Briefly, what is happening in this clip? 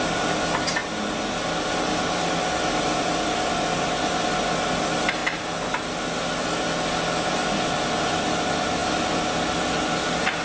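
Wooden stool legs and cross-pieces knocked and tapped together as the joints are fitted, a few separate knocks over a steady background drone.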